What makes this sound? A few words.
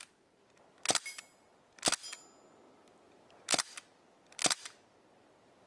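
BB gun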